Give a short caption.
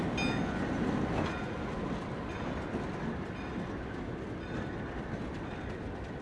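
MLW RS-18u diesel locomotive working as it moves a cut of covered hopper cars, its engine rumbling steadily and the cars rolling.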